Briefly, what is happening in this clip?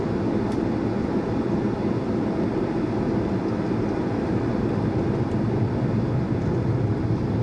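Steady cabin noise inside a Boeing 767 taxiing to the runway.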